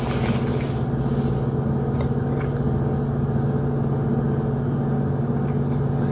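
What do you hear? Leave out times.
A steady low motor hum.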